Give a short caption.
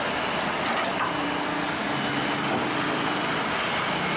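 Kobelco hydraulic excavator's diesel engine running close by while it works, with heavy road traffic going past.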